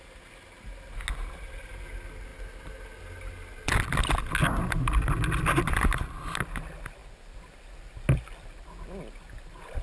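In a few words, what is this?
underwater camera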